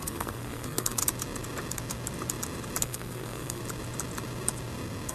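Typing on a computer keyboard: a run of quick, faint key clicks, uneven in rhythm, over a low steady hum.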